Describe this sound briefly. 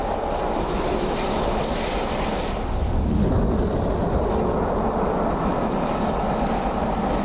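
LNER Peppercorn A1 Pacific steam locomotive 60163 Tornado working under steam as it approaches and passes hauling its coaches. The sound is loud and steady, with wheels clattering on the rails.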